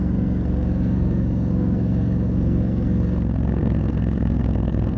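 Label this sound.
motorcycle engine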